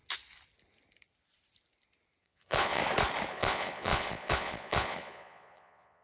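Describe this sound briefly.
Taurus GX4 9mm pistol being loaded with two sharp clicks.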